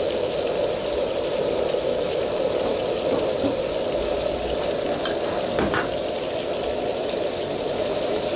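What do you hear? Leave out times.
Battered pork pieces deep-frying in a wok of hot oil: a steady, continuous sizzle and bubbling, over the even rush of the wok's gas burner.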